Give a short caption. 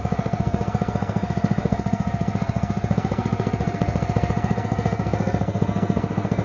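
Small single-cylinder petrol engine running steadily on white spirit, its propane feed shut off: an even, rapid firing beat at a constant speed.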